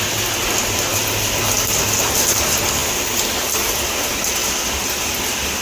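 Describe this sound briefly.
First rain of a storm falling.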